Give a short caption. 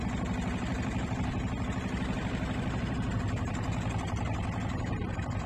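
Motorboat's engine running steadily and loudly.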